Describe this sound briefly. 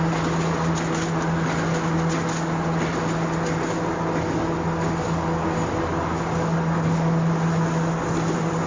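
Corrugated-carton two-colour printing and slotting machine running steadily: a constant mechanical hum with a low steady tone and its overtones. Faint ticks and rustles of cardboard sheets ride on top.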